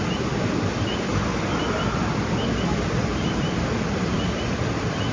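Summer night outdoor ambience: a steady hiss with short, high chirps, often in pairs, repeating about once a second from a small night-calling animal.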